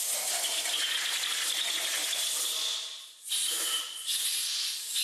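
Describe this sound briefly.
Compressed-air blow gun with a long bent nozzle blasting into the head bolt holes of a Model T Ford's cast-iron engine block, clearing out debris from the chased threads.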